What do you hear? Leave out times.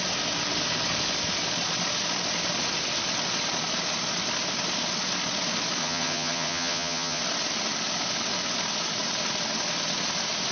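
Pressure washer engine running steadily, with the hiss of water jets from a 14-inch BE Whirlaway surface cleaner being worked over concrete.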